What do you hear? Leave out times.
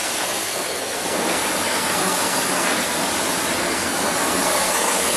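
Electric pressure washer running with a steady hum, its high-pressure jet hissing and spattering against a mud-caked car body.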